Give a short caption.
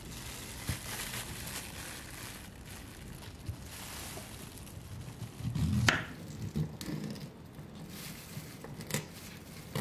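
A thick cocoa drink poured from a glass bowl into a glass tumbler.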